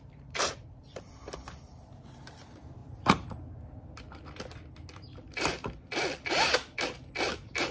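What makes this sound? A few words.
hand tools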